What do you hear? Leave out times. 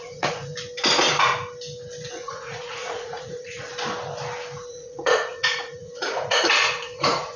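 Books and picture cards handled and set down on a tiled floor: papery rustles with light slaps and clatters, in several short bouts.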